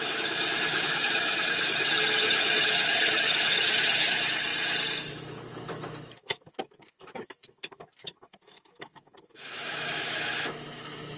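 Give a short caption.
Drill press spinning an adjustable circle cutter into plywood to bore a 52 mm bearing seat.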